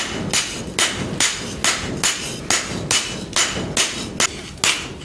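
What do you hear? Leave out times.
Hammer blows on a red-hot leaf-spring steel cleaver blade lying on a steel post anvil.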